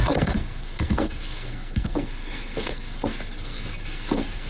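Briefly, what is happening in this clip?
Typing on a laptop keyboard.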